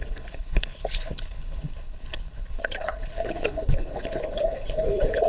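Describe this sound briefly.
Underwater camera audio as a snorkeler swims: water gurgling and rushing around the camera.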